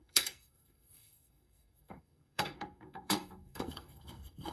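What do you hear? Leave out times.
Hand screwdriver undoing the screws that hold a hard drive in a Lenovo ThinkStation's steel drive cage.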